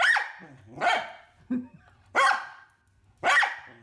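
A puppy barking four times, short sharp barks spaced about a second apart. They are nervous barks at a stuffed toy trapped in a large tin tub, which he is too scared to take out.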